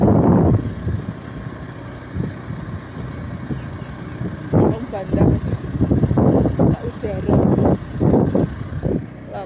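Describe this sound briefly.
Motorbike riding along at road speed, its engine and the wind making a steady low rumble, with bursts of talk over it.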